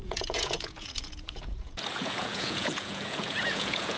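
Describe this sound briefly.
Wind rumbling on the microphone aboard a boat, with a few sharp clicks as a speckled trout is handled.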